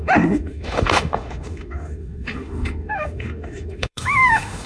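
Pug puppy giving short, high whining cries: one falls steeply in pitch about half a second in and a fainter one comes around three seconds, with a sharp click just after a second. A brief high cry follows near the end.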